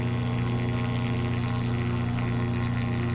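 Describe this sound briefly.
Self-launching glider's engine and propeller running at steady full takeoff power, one constant droning note.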